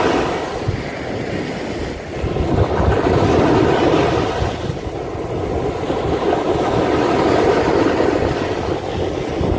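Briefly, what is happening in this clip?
Small Mediterranean waves breaking on a sandy beach and washing up the shore.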